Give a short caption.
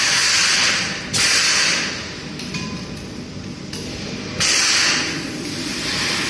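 Compressed air hissing through a fiberglass chopper spray machine as the air supply is opened.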